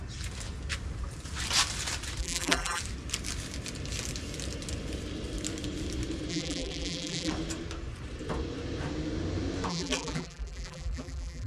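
Hands working at a pickup's raised hood, fitting a plastic hood bug deflector: light clicks and a rustle of plastic about two seconds in, over a steady low rumble. A faint hum sounds from about six to ten seconds in.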